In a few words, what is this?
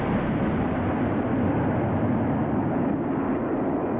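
jet engine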